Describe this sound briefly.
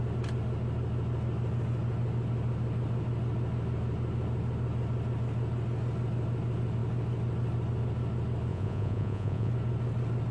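Fishing boat's engine running steadily under way, a deep even drone.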